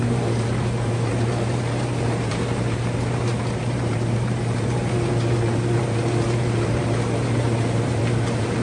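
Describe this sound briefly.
Tractor-drawn New Holland FP230 forage harvester chopping standing corn, with its cutterhead and blower running and the tractor engine pulling under load. A constant, steady mechanical drone with a low hum underneath.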